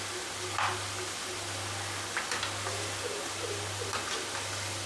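Oil sizzling steadily as vermicelli vadas deep-fry in a pan, with a metal slotted spoon clicking against the pan a few times as they are turned, the sharpest click about half a second in.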